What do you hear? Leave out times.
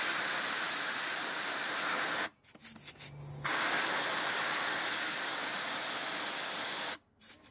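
Central Pneumatic gravity-feed sandblast gun blowing compressed air in a series of long hissing blasts, broken by short pauses as the trigger is released. The gun is not drawing sand out of the box.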